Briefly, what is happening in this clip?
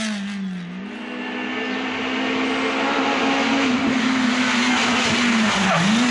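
Suzuki Swift rally car's engine revved hard through tight corners, its pitch climbing and dropping again and again as the driver accelerates, lifts and changes gear, with tyres squealing on the tarmac.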